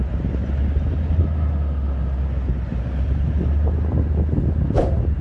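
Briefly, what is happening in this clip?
Steady low drone of a vehicle driving along a dirt track, with wind noise on the microphone.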